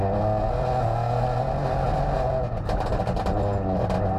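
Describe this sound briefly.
A Peugeot 208 Rally4's turbocharged three-cylinder engine, heard from inside the cabin, revving up and down through repeated gear changes. Short cut-outs in the drive fall between the pulls, and a constant road-noise haze from the gravel runs under it all.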